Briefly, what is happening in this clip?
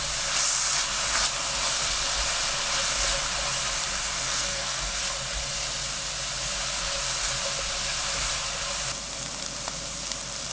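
Chopped onion and curry powder sizzling in olive oil in a stainless steel frying pan, stirred with a silicone spatula: a steady frying hiss.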